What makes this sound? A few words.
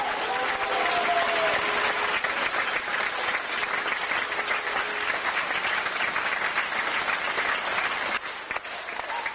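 audience applause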